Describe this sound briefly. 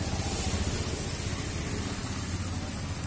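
Motorcycle and scooter engines running, a steady low hum with a constant hiss over it.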